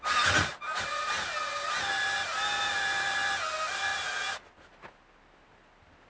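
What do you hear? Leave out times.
A drill-driven stone cylinder hone working the bore of a machined aluminium cylinder, lubricated with isopropyl alcohol, to blend the two halves of the bore.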